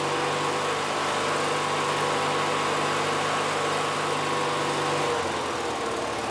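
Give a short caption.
Riding lawn mower engine running just after an oil change, so the fresh oil circulates before the level is rechecked.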